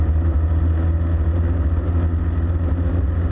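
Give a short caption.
Racing hydroplane's engine running flat out at a steady pitch, heard from on board.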